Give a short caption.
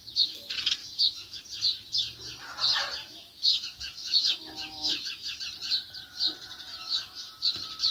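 House sparrow chirping.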